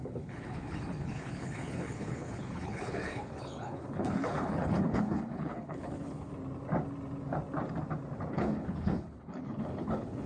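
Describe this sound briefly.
Diesel engine of a large JCB tracked excavator running under load as it shifts boulders, with rocks knocking and clattering against the bucket and each other, and a low hum that comes and goes.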